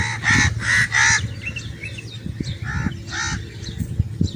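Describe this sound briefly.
A flock of birds circling overhead, calling over and over in short cries.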